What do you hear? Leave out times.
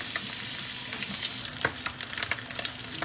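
A whole Waigieu sea perch and garlic cloves sizzling and crackling in hot oil in a non-stick frying pan.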